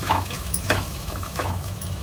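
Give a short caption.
A spatula stirring a thick onion-tomato masala with freshly added ground spices in a non-stick pot, with scattered light scrapes and taps against the pan over a faint sizzle of the frying masala.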